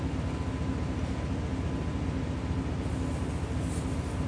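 Portable tire air compressor running steadily with a fast, even pulsing, pumping air into a pickup truck's slow-leaking front tire. Near the end a short high hiss of air sounds as the chuck is worked off the valve stem.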